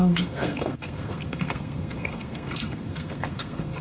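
People chewing seafood close to the microphone: wet chewing and lip smacks with scattered small clicks, after a short hummed sound at the very start.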